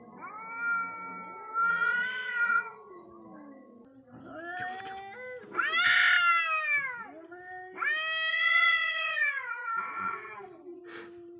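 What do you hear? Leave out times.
Two cats caterwauling in a face-off.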